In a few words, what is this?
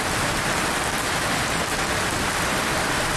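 rain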